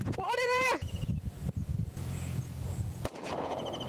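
A man's shout in the first second, then a low rumbling noise. Near the end a hiss starts as the lit firecracker catches and begins to burn, with a faint high whistle.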